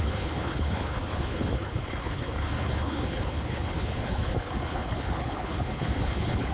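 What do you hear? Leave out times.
2005 Jeep Wrangler LJ's 4.0-litre inline-six engine idling steadily.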